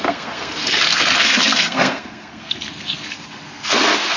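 Water trickling and dripping off a wet cast net as baitfish are shaken out of it, with a short burst of splashing about three and a half seconds in as the thrown net lands on the water.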